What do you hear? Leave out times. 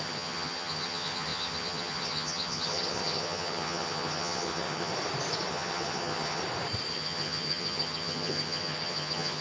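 Chorus of insects in woodland, a steady high-pitched whine with pulsing trills coming and going.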